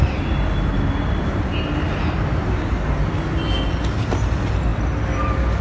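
Steady low rumble and hiss of distant city traffic, with a few faint, brief high tones in it.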